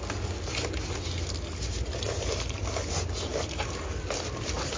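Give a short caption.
Paper and cardboard rustling and crinkling as they are handled, with scattered small clicks and knocks over a steady low hum.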